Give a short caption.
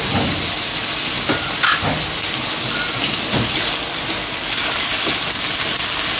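Chopped chilli, garlic and shallots sizzling steadily in hot oil in a non-stick frying pan, with a few short clicks.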